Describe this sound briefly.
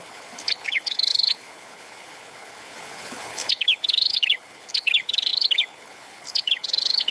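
Caged prenjak (prinia) singing. A few scattered chirps, a brief pause.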